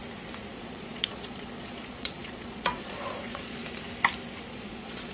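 Bacon grease sizzling steadily in a frying pan as the cooked bacon bits are scooped out with a slotted spoon, with a few sharp clicks scattered through it.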